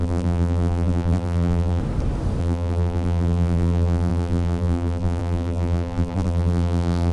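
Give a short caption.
Steady low hum and hiss of room background noise, with a few faint clicks of laptop keys being typed.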